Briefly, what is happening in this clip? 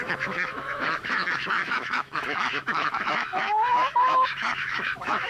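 A flock of ducks quacking in rapid, overlapping calls.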